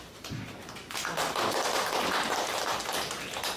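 A roomful of people applauding. The clapping starts about a second in and fades near the end, marking the close of a speaker's talk.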